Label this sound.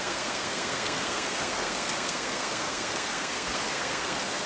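water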